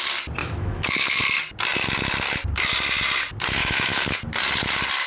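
Cordless impact wrench hammering in a series of short bursts, about one a second, as it spins off the nuts on the main bearing cap studs of a 5.3 LS V8 block.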